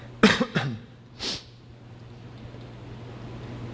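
A man coughs into his fist: a sharp cough about half a second in, then a shorter, breathier one about a second later.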